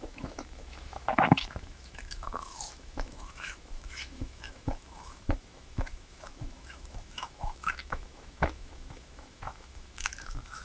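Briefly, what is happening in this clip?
Close-miked mukbang eating sounds.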